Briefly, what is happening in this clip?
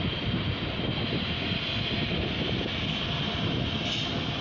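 A train moving through the station.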